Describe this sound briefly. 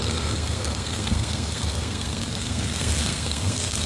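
Burgers sizzling on a small grill over campfire embers, with a steady hiss and scattered faint crackles from the fire.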